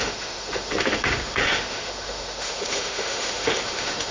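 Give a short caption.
Scattered clicks and light knocks of hard plastic baby-walker parts being handled and snapped together.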